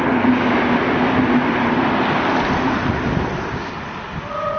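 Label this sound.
train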